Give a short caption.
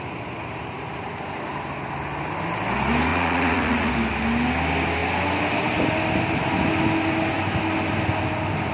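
Diesel engine of an express coach pulling away.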